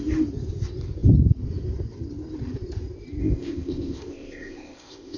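Domestic racing pigeons cooing, low repeated calls, with a low thump about a second in and a softer one about halfway through.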